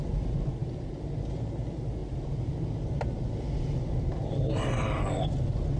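Steady low rumble of a car driving, heard from inside the cabin, with a single sharp click about two and a half seconds in and a short hissing rustle near the end.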